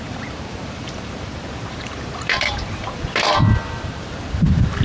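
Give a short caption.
Hands splashing in shallow river water while river snails are picked up and dropped into a metal basin: a handful of short splashes and shell clatters, one ringing briefly off the basin.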